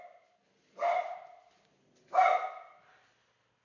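Dog barking: three single loud barks, one right at the start and then about one every second and a quarter.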